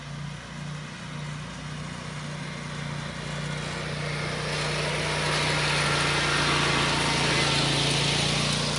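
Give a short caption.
Zero-turn riding mower's engine running steadily as it tows a lawn sweeper.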